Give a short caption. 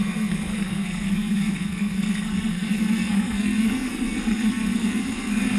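Longboard wheels rolling fast on asphalt with wind buffeting the microphone.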